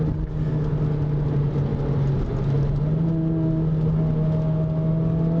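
Renault Clio 200's 2.0-litre four-cylinder engine heard from inside the cabin as the car is driven hard, with a steady drone over road rumble. Just before halfway its note dips briefly, then it settles a little higher.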